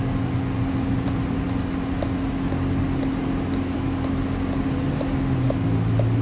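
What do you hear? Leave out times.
Steady machine hum in a kitchen, holding one low tone with a lower rumble under it, and a few faint light clicks over the top.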